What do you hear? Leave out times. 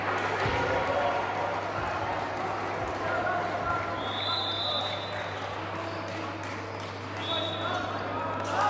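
Basketball game in a large, echoing sports hall: the ball bouncing on the hardwood court while players and spectators call out. Several short high-pitched chirps come through.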